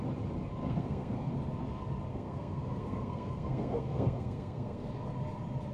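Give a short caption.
Kawasaki Heavy Industries C151 metro train running at a steady speed, heard from inside the car: wheels rumbling on the rails under a steady whine from its GTO-VVVF traction motors, with a few light knocks from the track.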